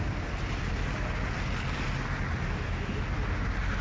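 Steady rushing noise with a strong low rumble, the sound of wind buffeting a body-worn action camera's microphone, over street ambience on wet pavement.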